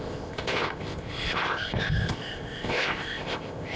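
Pretzel dough being pulled apart and handled on a countertop, with a few light knocks on the counter and a faint voice in the background around the middle.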